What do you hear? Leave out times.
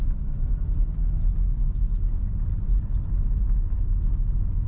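Interior drive noise of a Mitsubishi ASX II's 1.3-litre four-cylinder petrol engine and tyres at low town speed, a steady low rumble. The engine note rises a few times as the car pulls away and picks up speed.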